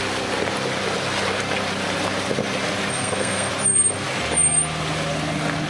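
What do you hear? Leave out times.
Off-road vehicle engine running at low speed on a rough trail.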